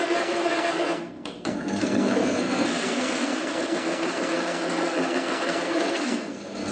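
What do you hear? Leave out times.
Small bench pillar drill at low speed cutting a 26 mm hole through 5 mm mild steel plate with a hole saw: a steady motor hum under loud scraping cutting noise.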